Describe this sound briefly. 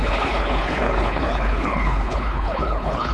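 Police sirens wailing, their pitch sweeping up and down, over a steady wash of street and traffic noise.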